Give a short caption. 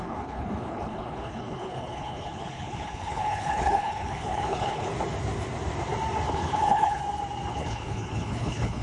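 Class 345 electric multiple-unit train running past on the tracks.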